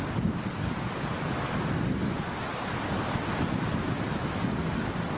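Strong wind buffeting the microphone in a steady low rumble, over the wash of wind-driven waves on the lake.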